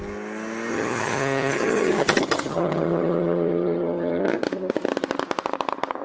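Tuned 2.0-litre turbocharged four-cylinder of a 750 hp VW Golf R accelerating hard through two rising pulls, each ending at a gear change. Sharp exhaust pops come at the first shift, and a rapid string of crackles and pops follows near the end.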